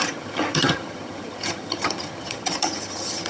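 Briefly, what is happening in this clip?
Irregular sharp clicks, taps and small snaps of plastic and metal laptop parts being handled and worked by hand and with a small screwdriver on an opened ultrabook's top case.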